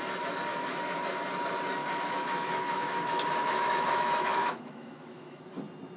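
Fruit machine's coin hopper motor running empty, a steady mechanical whirr with a steady high tone over it, cutting off suddenly about four and a half seconds in. It is being run after a dump to reset it, so no coins come out. Two faint clicks follow.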